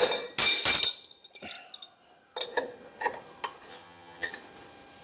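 An adjustable wrench clanking against a Model T's rear axle hub nut as the nut is undone. There is a loud metallic clatter in the first second, then a run of lighter, separate clinks.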